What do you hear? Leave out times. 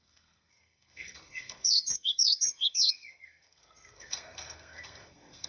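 Cinereous tit singing.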